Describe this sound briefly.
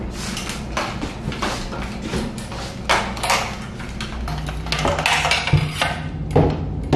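Light tripods and a ring-light stand being handled and carried, their metal legs and plastic fittings giving a string of scattered clicks and knocks.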